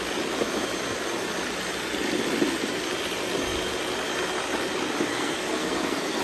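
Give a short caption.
Robot vacuums running on a concrete floor, a steady whir of suction fans and brushes with a faint high whine. A few sharp knocks.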